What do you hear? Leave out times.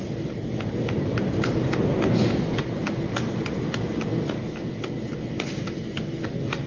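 Soft rubbing and patting of hands rolling mashed-potato mixture into a round patty, with scattered small ticks.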